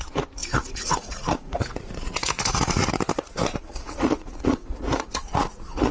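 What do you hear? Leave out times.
Close-miked crunching and chewing of thin ice and frozen foam ice: dense, irregular crackles and crunches as the ice is bitten and broken up in the mouth, with a few longer, louder crunches.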